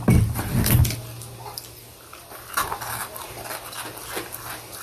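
Two short thumps in the first second, then faint scattered crackling and tearing as the charred skin of grilled banana is picked apart on a plastic plate.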